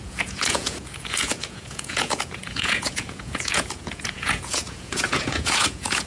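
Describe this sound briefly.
Glossy blue slime being peeled out of the cells of a plastic honeycomb mould and stretched by hand.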